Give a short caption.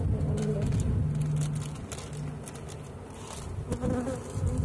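Honeybees buzzing over an open hive, with bees flying close past the microphone in a steady low hum that swells and fades. Scattered knocks and clicks come from the hive being handled.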